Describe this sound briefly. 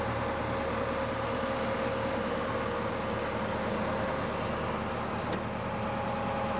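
Tractor engine running steadily, powering the hydraulics of a tractor-mounted Foster D2 backhoe as its boom and bucket are worked, with a steady whine over the engine.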